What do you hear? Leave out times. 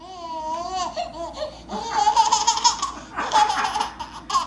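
A baby laughing.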